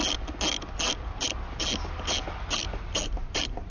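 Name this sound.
ratchet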